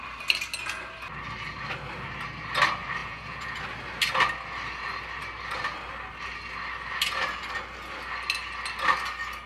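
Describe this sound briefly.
Kinetic rolling ball sculpture running: its chain-and-sprocket drive turns with a steady mechanical sound while quarter-inch chrome steel balls click irregularly as they roll along the stainless steel wire tracks.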